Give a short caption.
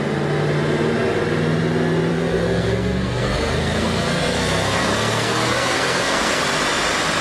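Twin-turbocharged 2012 Ford Mustang GT 5.0 V8 (Hellion twin-turbo kit at 10 psi, built short block) running on a chassis dyno at lower revs.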